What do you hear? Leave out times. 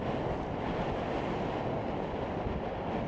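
Heavy, steady wind buffeting the microphone, over the rush and splash of water along a sailboat's hull as it sails heeled through choppy waves.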